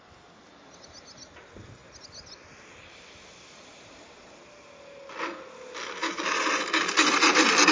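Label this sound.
model airplane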